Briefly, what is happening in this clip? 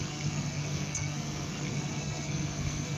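Semi truck loaded to about 84,000 lb cruising at highway speed: its diesel engine holds a steady low drone, under an even wash of road noise.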